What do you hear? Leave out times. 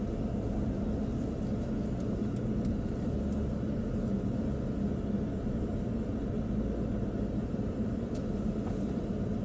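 Steady engine and road rumble of a moving truck, heard inside its cab.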